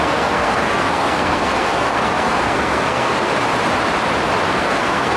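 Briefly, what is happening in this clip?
Steady rushing of the Adige river in flood: fast, high, muddy water running along the bank.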